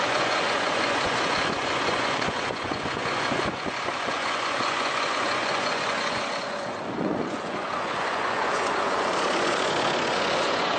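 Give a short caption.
Caterpillar C7 diesel engine of a Sterling L8500 truck running steadily at idle, heard from close to the engine bay.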